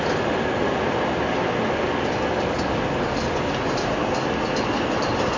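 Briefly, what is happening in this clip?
An InterCity 125 (HST) diesel train, its engine noise a steady drone with a held whine, heard from a coach window alongside.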